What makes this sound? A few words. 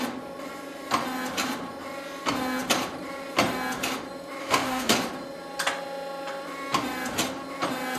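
power hammer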